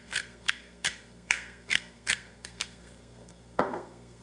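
Hand-twisted pepper grinder cracking peppercorns: about a dozen crisp clicks, roughly three a second, then one louder knock about three and a half seconds in.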